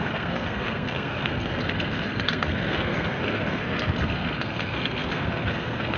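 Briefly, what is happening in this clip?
Steady wind rush on a handheld phone microphone while riding a bicycle, with a few faint ticks.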